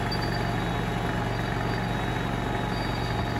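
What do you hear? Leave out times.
Petrol engine of a 7.25-inch gauge miniature Victorian Railways T Class locomotive running steadily as it hauls a ride-on train, heard from the carriage right behind it.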